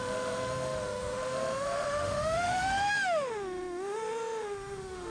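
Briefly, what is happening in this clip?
Whine of an FPV drone's electric motors and propellers, its pitch wavering with the throttle.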